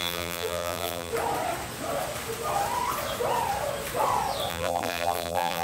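A herd of guinea pigs squeaking and chirping together, many short overlapping calls, some sweeping up and down. A sharp click about four and a half seconds in.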